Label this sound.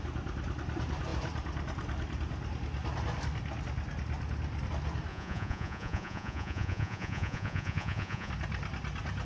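steam whistle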